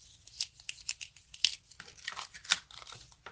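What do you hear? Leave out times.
Thin holographic nail transfer foil crinkling and rustling in quick, irregular crackles as the rolls are unrolled and handled.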